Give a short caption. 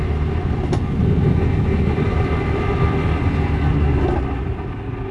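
Vespa GTS 300 Super Sport's single-cylinder engine running while the scooter is ridden, with road and wind noise.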